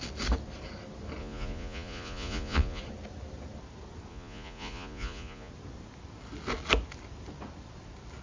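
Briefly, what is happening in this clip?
A tiny knife slicing through a fresh strawberry, soft scrapes and cuts with scattered light taps of the blade on a small wooden cutting board.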